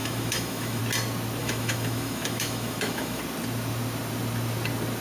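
Irregular light metallic clicks and ticks, about eight in all, as a small screwdriver drives mounting screws into the side of a 3.5-inch hard drive in its enclosure tray, over a steady low hum.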